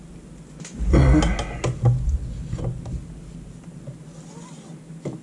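A steel ruler being picked up and laid on a whiteboard: a rattling metal scrape about a second in, then a few light taps.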